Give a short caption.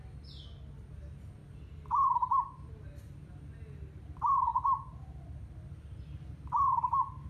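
Zebra dove cooing.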